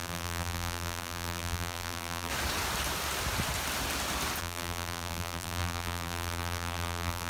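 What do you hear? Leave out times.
Heavy rain pouring steadily over streets and trees.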